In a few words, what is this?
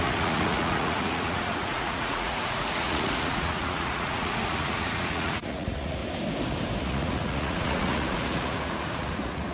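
sea waves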